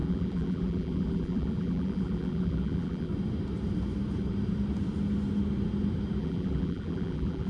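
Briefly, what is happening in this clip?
Cabin noise of a Boeing 787-8 in its climb after takeoff: the steady low rumble of the engines and rushing air, with a steady hum underneath.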